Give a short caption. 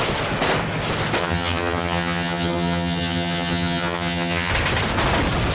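Heavy, continuous gunfire.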